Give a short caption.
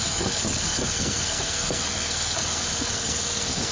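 Motorcycle engine running steadily, with a steady hiss over it.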